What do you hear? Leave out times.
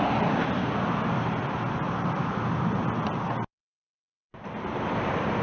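Steady outdoor rushing noise of distant road traffic and wind on the microphone.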